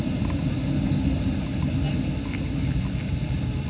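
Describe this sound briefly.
Steady low rumble inside an airliner cabin on approach: the Airbus A318's CFM56 engines and the airflow over the fuselage.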